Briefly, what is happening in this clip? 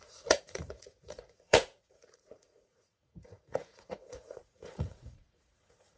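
A glossy vinyl clutch bag being handled: crinkling and rustling, with sharp clicks of its metal frame clasp.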